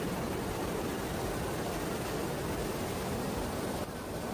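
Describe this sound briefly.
Fast-flowing floodwater rushing through a street, a loud, steady rush of water.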